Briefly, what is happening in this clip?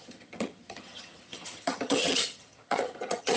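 Cordless drill-driver backing out the screws that hold a dishwasher door's front panel, in several short bursts with gaps between them.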